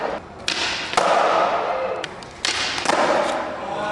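Skateboard rolling on a smooth concrete floor with four sharp wooden clacks in two pairs about half a second apart, the tail popping and the board landing back on the ground, the second clack the loudest.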